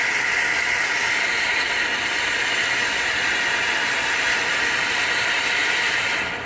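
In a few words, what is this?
fountain firework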